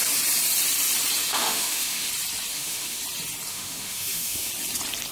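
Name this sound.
water pouring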